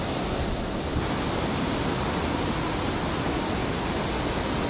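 Steady rush of river water spilling over a low dam, with wind rumbling on the microphone.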